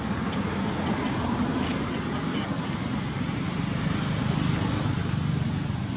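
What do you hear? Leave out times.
Steady low rumble of outdoor background noise.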